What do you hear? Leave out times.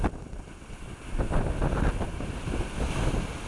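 Storm-force wind buffeting the microphone in loud, gusty rumbles, over rough sea waves breaking against the sea wall and railings.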